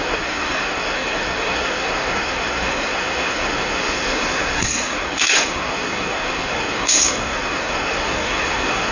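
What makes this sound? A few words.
snap-ring pliers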